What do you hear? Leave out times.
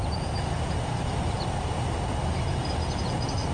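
Steady low outdoor background noise with faint, short high chirps now and then.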